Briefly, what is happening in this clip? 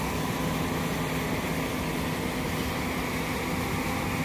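John Deere S790 combine running while harvesting soybeans: a steady machine drone with a few held tones and a hiss.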